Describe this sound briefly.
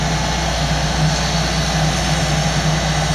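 Claas Lexion combine harvester's engine running steadily as the machine manoeuvres to take up its header.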